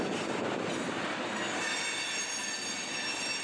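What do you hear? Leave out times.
Freight train of boxcars and tank cars rolling past close by, its wheels squealing in several steady high tones over the rumble and clatter of the cars.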